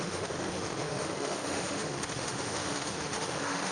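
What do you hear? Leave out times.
Bentley 8 Litre's straight-six engine running under way: a steady low drone under a loud, even rush of noise.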